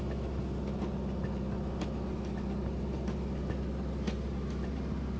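Small floatplane in flight heard from inside the cabin: engine and propeller droning steadily, with faint scattered clicks.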